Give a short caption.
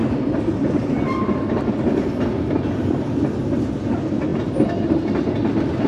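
Freight train's covered grain hoppers and tank cars rolling past: a steady rumble of steel wheels on rail, with clacking as the wheels cross the rail joints.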